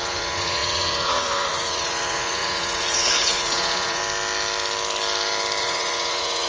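Electric dog clippers fitted with a ceramic blade, running with a steady buzz as they are passed through a dog's thick curly coat. The buzz swells slightly about two and a half seconds in.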